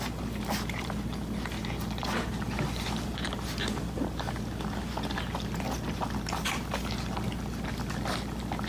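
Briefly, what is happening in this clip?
Miniature pinscher puppies eating dry kibble from a plastic bowl: faint, scattered crunching and clicks of teeth and food against the bowl, over a low steady hum.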